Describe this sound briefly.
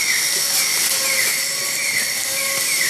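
Tropical rainforest insect chorus at dusk: a steady high-pitched drone of many insects.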